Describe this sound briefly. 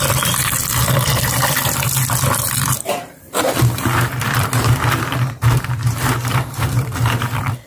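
Tap water running into a steel bowl of soya chunks as they are washed by hand, with a steady low hum under the water.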